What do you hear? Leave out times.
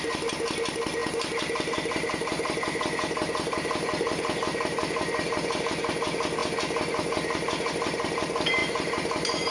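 Air compressor running steadily with a fast, even chugging to recharge the starting-air cylinder of a Blackstone oil engine.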